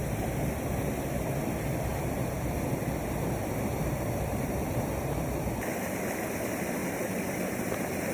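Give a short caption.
Creek water rushing steadily over rocks and small falls.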